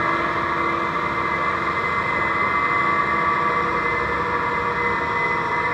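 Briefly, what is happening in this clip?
A Case IH Magnum 380 Rowtrac tractor's diesel engine runs steadily as the tractor drives on its rear tracks, with a steady high whine over the engine note.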